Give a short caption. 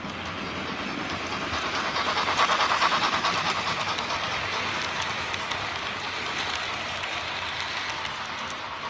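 Model trains running on a model railway layout.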